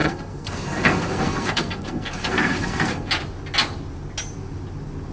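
Powered lift gate at the back of a bus-conversion car hauler tilting open: a motor hums steadily while the metal gate creaks and gives several sharp clanks.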